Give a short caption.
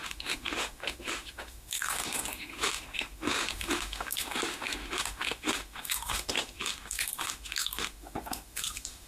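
Close-miked biting, crunching and chewing of a flaky, caramelized kouign-amann pastry: a dense run of crisp crackles, with louder clusters of crunching now and then.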